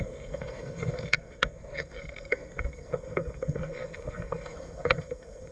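Footsteps over loose wooden planks and debris, with irregular knocks and clicks and a low rumble of handling noise from the moving rifle.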